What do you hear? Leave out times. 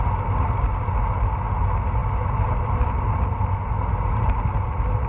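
Steady rush of wind buffeting an action camera's microphone on a moving bicycle, mixed with tyre and road noise.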